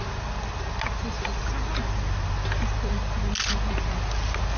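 Camera handling noise on the microphone: a steady low rumble, a sharp click about half a second in, and a short hiss near three and a half seconds in.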